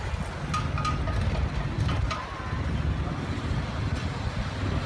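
Street traffic: a motorcycle and a car driving past with their engines running, over a low wind rumble on the microphone. A couple of short high squeaks come about one and two seconds in.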